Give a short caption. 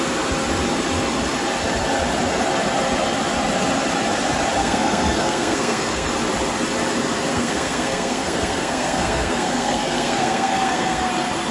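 ILIFE V5s Pro robot vacuum running on a tile floor: a steady, fairly quiet whir of its suction fan with a faint steady hum.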